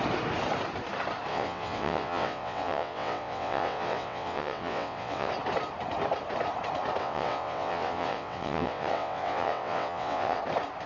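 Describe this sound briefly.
Express passenger train passing close at speed behind a WCAM3 electric locomotive, its coach wheels clattering rapidly over the rail joints.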